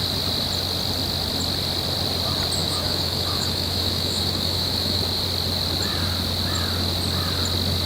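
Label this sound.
cricket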